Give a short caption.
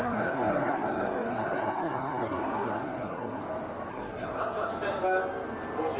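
Loud steady train and station noise from an E257 series 500 electric limited-express train standing at the platform.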